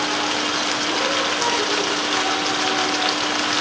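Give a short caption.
Sliced beef frying in thick chili paste in a wok, a steady sizzle.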